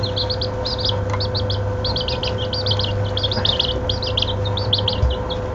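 Young chicks peeping continuously in quick, high-pitched chirps, over a steady low hum.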